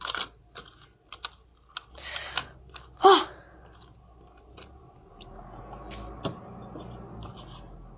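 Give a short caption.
Small glass cups and plastic containers and lids being picked up, set down and fitted together on a tabletop: scattered clicks, taps and light clatter.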